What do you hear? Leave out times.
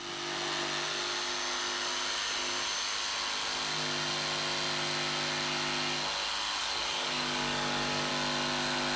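Cordless DeWalt jigsaw cutting a stone-composite-core vinyl floor plank.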